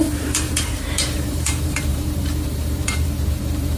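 Glass mercury thermometer clicking against a stainless steel kidney dish as its bulb is dabbed in lubricant: a handful of light, sharp clicks, most in the first two seconds and one more near the end, over a steady low hum.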